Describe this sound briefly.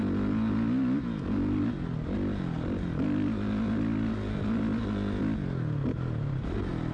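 Four-stroke motocross bike engine, running at a steady pitch.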